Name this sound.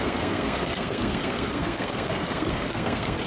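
rain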